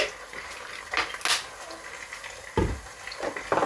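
A few light clicks and knocks from handling a plastic bottle of fish sauce over a pot of raw chicken, then a dull thump late on as the bottle is set down on the kitchen worktop.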